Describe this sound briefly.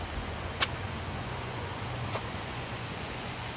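Insects trilling outdoors, a steady high, finely pulsing chirr like crickets.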